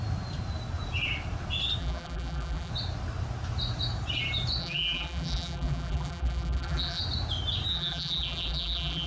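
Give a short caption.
Small birds chirping and twittering in quick clusters with short pauses, over a faint low steady hum.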